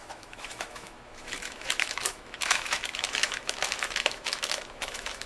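Clear plastic parts bags crinkling as hands handle and shift them, a continuous run of irregular crackles.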